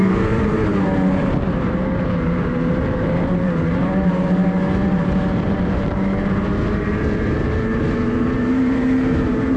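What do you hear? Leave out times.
Snowmobile engine running under throttle while the sled travels.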